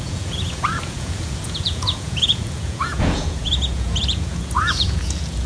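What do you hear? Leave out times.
Ducklings peeping.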